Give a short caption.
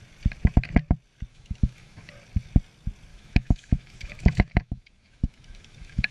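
Mountain bike rattling and clattering as it rides fast down a rough dirt trail, a dense run of knocks from bumps jolting the bike and camera mount, easing off briefly a few times.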